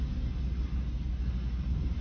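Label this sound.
car engine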